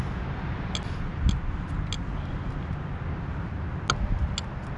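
Wind buffeting the microphone, a steady low rumble, with a few sharp clicks and knocks scattered through it.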